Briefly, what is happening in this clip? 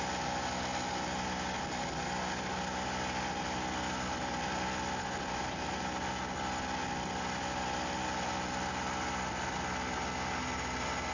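Wind and water noise.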